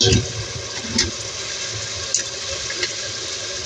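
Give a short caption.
Metal spatula stirring chicken pieces in a little liquid in a metal cooking pot: a handful of short clinks and scrapes against the pot over a faint, steady simmering hiss.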